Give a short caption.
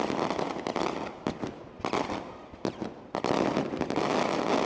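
Daylight fireworks battery: aerial shells bursting into rapid, near-continuous strings of bangs and crackles.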